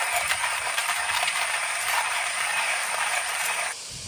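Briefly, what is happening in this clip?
Hand-cranked coffee grinder grinding coffee beans.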